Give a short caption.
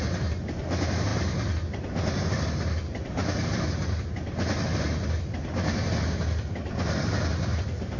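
Double-stack intermodal freight train rolling past close by, the wheels of its loaded well cars running over the rails in a loud, steady, evenly repeating rhythm.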